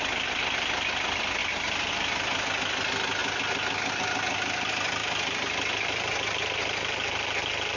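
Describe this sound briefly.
Kubota L3001 tractor's diesel engine idling steadily.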